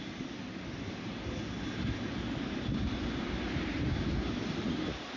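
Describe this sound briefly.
Jet airliner engine noise: a loud, continuous deep rumble that swells and dips unevenly.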